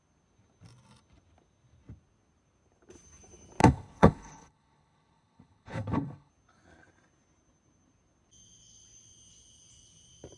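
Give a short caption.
Lumps of charcoal knocked and dropped into a steel grill tray.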